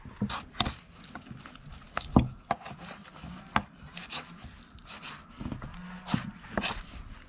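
A hand tool scraping and knocking irregularly against a hard surface: about a dozen sharp knocks with rasping scrapes between them.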